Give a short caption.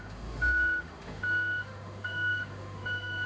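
Komatsu D65PX-15 bulldozer's diesel engine running.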